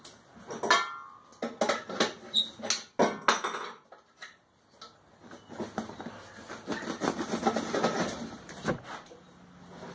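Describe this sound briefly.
Metal clinks, knocks and scrapes of a hand tool working the burner mounting screws on a steel propane forge shell, loosening them so the burners can come off.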